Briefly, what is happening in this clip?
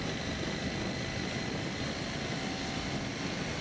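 Vehicle running steadily at road speed, heard from on board, with a constant rumble and a thin high whine.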